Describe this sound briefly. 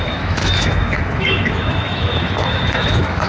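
Road traffic noise heard while riding along a city street: a steady hum of passing vehicles and engines.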